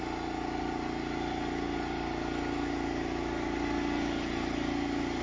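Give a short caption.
The engine of a Junior Peterson swingblade sawmill running steadily while the mill saws a board.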